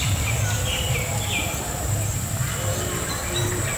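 Scattered short chirps of small birds, quick notes gliding up and down, over an uneven low rumble and a steady high-pitched whine.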